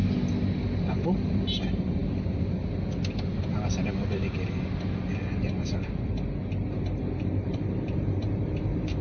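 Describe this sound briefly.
Steady low rumble of an automatic car being driven, heard from inside the cabin.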